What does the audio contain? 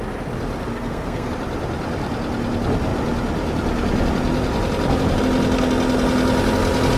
Sound effects > Vehicles
Light farming truck passing on dirt road
road, car, dirt, driving, vehicle, truck, passing